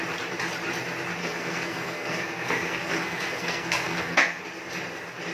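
Home elliptical cross-trainer worked at a steady pace: a continuous whir from the flywheel with a low hum under it. A few sharp clicks from the moving arms and pedals, the loudest a little before four and a half seconds in.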